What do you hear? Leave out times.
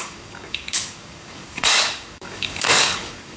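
LEGO toy train running across plastic track, a rattling noise that swells and fades as it passes, several times over.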